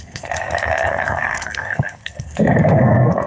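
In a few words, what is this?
water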